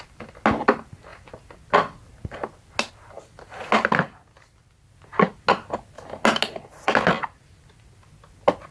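Irregular sharp clicks and knocks of a flat-blade screwdriver prying batteries out of a plastic toy's battery compartment, with the batteries and screwdriver rattling against the plastic casing.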